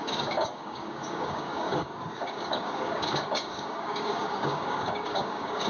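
Ruston Hornsby stationary engine being turned over by hand with an iron bar to start it: irregular metallic clicks and clanks over a steady rushing mechanical noise.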